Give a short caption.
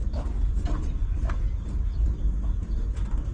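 Newborn puppies whimpering and squeaking while they nurse: short, high, wavering squeaks here and there.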